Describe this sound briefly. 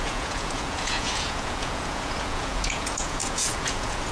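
Chopsticks clicking and tapping against dishes during a meal: scattered light clicks over a steady background hiss.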